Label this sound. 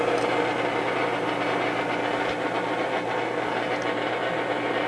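surface grinder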